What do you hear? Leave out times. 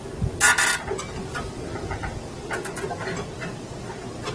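Nylon zip ties being pulled tight by hand.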